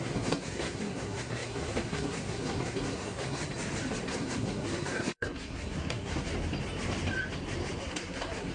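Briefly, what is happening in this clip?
Narrow-gauge steam train running, with carriage rattle and wheels clicking over the rail joints.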